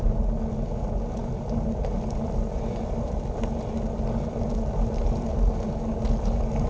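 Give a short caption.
Steady rumble of wind on a handlebar-mounted camera's microphone, together with bicycle tyres rolling on the road at speed.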